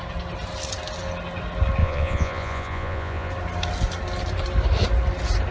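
Steady low outdoor rumble with a faint constant hum, and a few light knocks from the handheld phone being moved.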